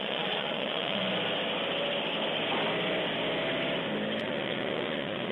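Van engine running as the van drives up onto a driveway and pulls to a stop, a steady, loud engine sound.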